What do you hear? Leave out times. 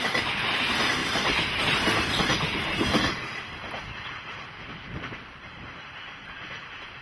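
Container freight train hauled by JR Freight EF64 electric locomotives running past close by.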